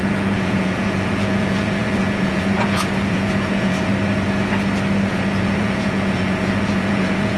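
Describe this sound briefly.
Steady machine hum of commercial kitchen equipment.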